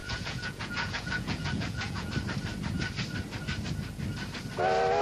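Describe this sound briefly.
Steam-hauled train running along the track, a steady clatter with a fast rhythm of clicks from the wheels and running gear.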